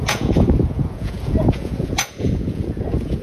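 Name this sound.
impacts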